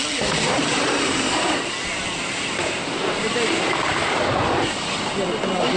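Steady rushing noise of a mountain bike's tyres rolling down a wooden drop-in ramp and along the dirt track, starting suddenly and a little louder in the first two seconds.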